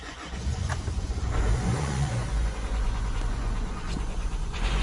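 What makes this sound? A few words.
diesel engine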